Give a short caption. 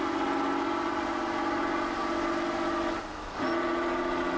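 Tatra 813 8x8 truck's diesel engine held at high revs under heavy load while it climbs a steep muddy slope.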